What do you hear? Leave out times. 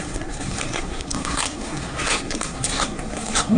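Close-up eating sounds.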